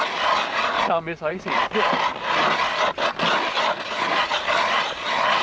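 Hand-cranked ice auger boring into lake ice, its blades grinding and scraping steadily as it turns. A short voice-like sound cuts in about a second in.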